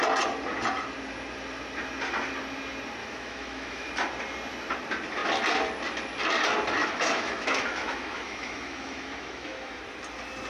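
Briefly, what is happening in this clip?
Sumitomo hydraulic excavator running steadily while it digs and loads. Several bursts of clatter and crunching come from its bucket scraping into soil and rocks and dumping earth into a dump truck's bed.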